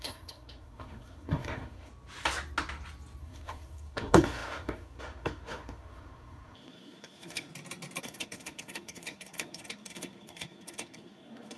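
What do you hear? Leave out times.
Hand tools working metal in a car's engine bay: scattered clinks and knocks.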